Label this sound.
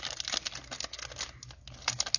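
packaging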